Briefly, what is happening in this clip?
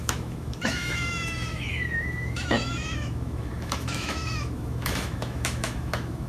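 Domestic cat meowing several times in high-pitched calls.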